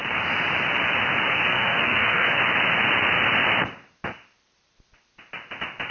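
Icom IC-7610 receiver hiss on 20 m single sideband: steady band noise with no signal, cut off above about 3 kHz by the radio's filter. The hiss stops for about a second and a half past the middle, then comes back.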